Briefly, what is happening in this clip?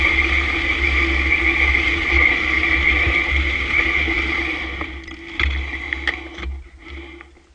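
Sport motorcycle riding at steady speed, heard on a camera mounted on the bike: engine drone with heavy wind rumble on the microphone.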